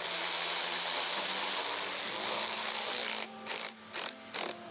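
Cordless 12-volt ratchet running steadily for about three and a half seconds, then several short bursts as it drives a mounting bolt on the LED pod light bracket.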